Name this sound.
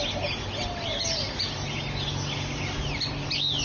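bird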